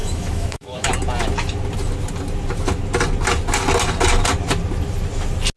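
A run of sharp clicks and taps as a Garmin fish finder display is handled and pressed on its console mount, over a steady low hum. The sound cuts out briefly about half a second in.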